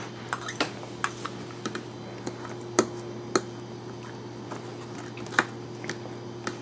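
Irregular light clicks and taps of a metal spoon against a small ceramic bowl and a plastic high-chair tray as food is scooped and served, with a few sharper clicks in the middle and about five and a half seconds in, over a faint steady hum.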